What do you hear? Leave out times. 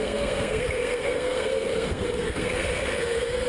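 Electric go-kart's motor whine over a steady rumble, repeatedly rising in pitch as the kart accelerates out of each corner and dropping back as it slows into the next.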